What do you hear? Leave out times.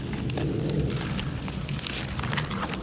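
A small fire of burning tissues under a pile of thin, iced-over twigs.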